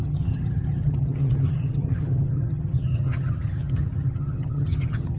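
Outdoor background: a steady low hum with a few faint, short chirps in the middle and near the end.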